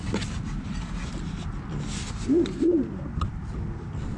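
Two short hooting calls, each rising then falling, about two and a half seconds in, over light clicks and knocks of hands fitting a small carburetor into an ATV's engine bay.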